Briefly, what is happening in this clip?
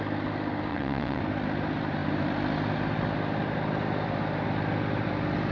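Tafe 45DI tractor's diesel engine running steadily.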